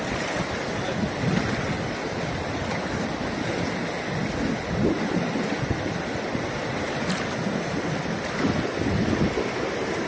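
Shallow mountain river rushing over stones: a steady wash of running water, with some wind buffeting the microphone.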